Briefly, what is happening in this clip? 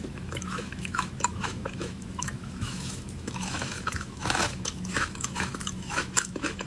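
A person biting and chewing frozen ice coated in matcha powder: dense, irregular crunching and crackling, close up, over a steady low hum.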